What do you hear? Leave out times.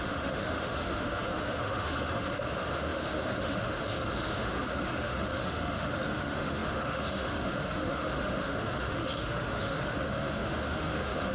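Floodwater pouring steadily into a partly submerged concrete culvert pipe, a continuous rushing gurgle, with faint short high ticks scattered through it.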